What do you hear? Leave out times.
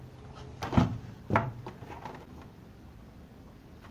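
Cutting pliers snipping and stripping an insulated electrical wire.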